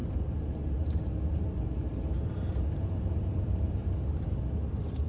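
Low, steady engine and road rumble heard inside a moving vehicle's cabin.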